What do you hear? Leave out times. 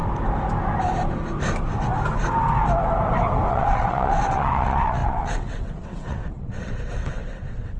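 Tyres of a Chevrolet Cruze diesel squealing as it is driven hard through corners, heard from inside the cabin over the engine and road noise.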